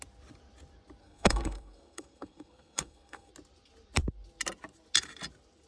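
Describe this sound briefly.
Irregular clicks, rattles and knocks of hands working at plastic and metal parts of the gearshift linkage while prying off a gearbox cable end clip, with a few heavier thumps.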